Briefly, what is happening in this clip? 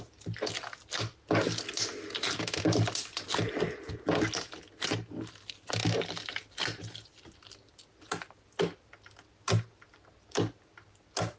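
Thick glossy slime kneaded, pressed and stretched by hand, giving quick sticky clicks and pops.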